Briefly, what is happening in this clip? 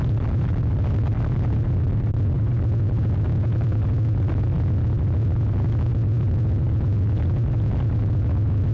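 Loud, steady wind noise buffeting an outdoor microphone, mostly low in pitch.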